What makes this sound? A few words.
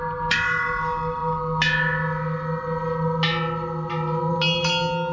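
temple bell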